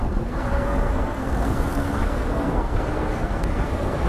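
Motorcycle engine running at road speed under the rider, its note shifting a little about half a second in, over a heavy low rumble of wind on the microphone.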